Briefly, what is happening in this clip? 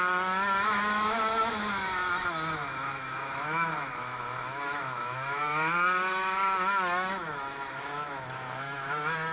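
Racing kart engine heard from on board, running hard with its pitch rising and falling again and again as the kart accelerates out of corners and backs off into them.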